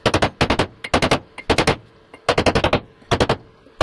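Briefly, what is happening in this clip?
Soft-faced mallet tapping repeatedly on the top of a metal bearing tube, driving a ball bearing into the tube against a heavy brass bar.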